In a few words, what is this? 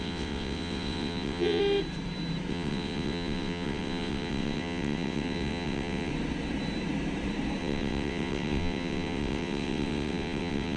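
car horn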